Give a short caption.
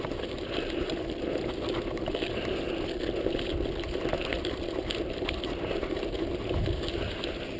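Mountain bike rolling over a rough gravel track: the tyres crunch on loose stones and the bike rattles and clicks over the bumps.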